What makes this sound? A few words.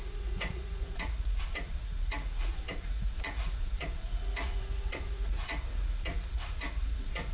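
clock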